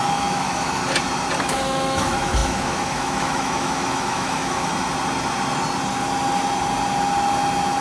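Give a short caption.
Accurpress Advantage CNC hydraulic press brake running.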